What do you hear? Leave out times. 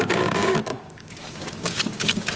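Bristle brush scrubbing a crankshaft in a parts-washer tub of solvent, a rapid run of scratchy brush strokes over a steady low hum.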